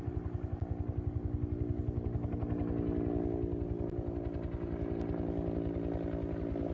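Helicopter flying overhead: the rapid, even beat of its rotor blades over a steady engine tone.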